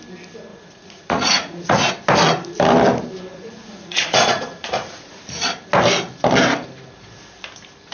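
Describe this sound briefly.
Kitchen knife shredding and chopping cabbage on a plastic cutting board.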